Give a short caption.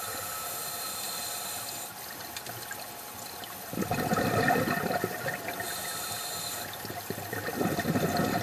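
Scuba diver breathing through a regulator underwater: a hiss on each inhale.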